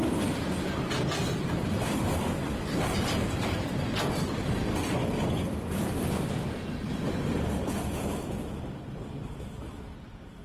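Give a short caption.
Freight cars rolling past close by.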